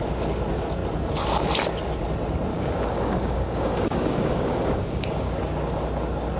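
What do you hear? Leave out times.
Wind buffeting the microphone on a fishing boat at sea, with waves against the hull over a steady low drone.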